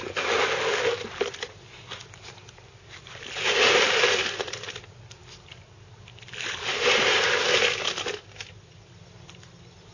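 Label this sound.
fish splashing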